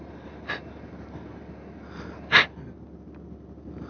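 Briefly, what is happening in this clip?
A person crying: irregular gasping sobs and sharp catches of breath.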